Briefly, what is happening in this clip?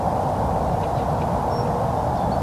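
Steady rush of a flowing river.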